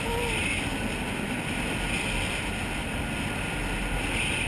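Steady rushing noise of a zip line ride: wind buffeting the GoPro Hero2's microphone, mixed with the trolley's pulley running along the cable.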